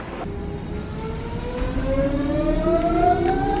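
Electric train's traction motors whining as the train accelerates, several tones climbing together steadily in pitch and levelling off near the end, over a low running rumble.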